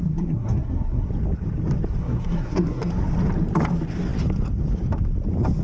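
Wind buffeting the microphone of a small sailboat under way, a heavy steady rumble. Scattered knocks and clicks of the crew and rigging come through it, with a brief rustling burst about three and a half seconds in as the boat turns through a tack.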